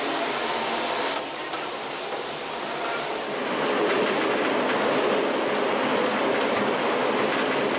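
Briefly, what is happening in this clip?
Gateway Arch tram capsule in motion, heard from inside the capsule.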